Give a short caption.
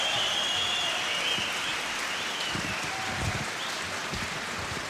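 Prison inmate audience applauding.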